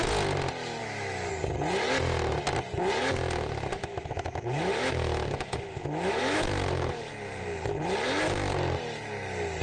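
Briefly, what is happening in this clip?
BMW M2's turbocharged straight-six revved hard through a decatted Fi valved exhaust with the valves open.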